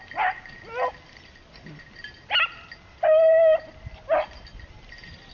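Beagles baying while running a rabbit: a quick string of short barking cries, then a few more about two and a half seconds in, including one long drawn-out bawl, before the baying fades off.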